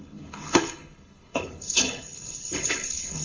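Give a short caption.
Kitchenware clatter as a cooked paratha is taken off an iron tawa and set on a plate: four sharp knocks of plate and pan.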